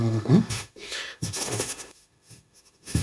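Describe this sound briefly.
A man's voice saying a few low, indistinct words in two short stretches, with a pause between them.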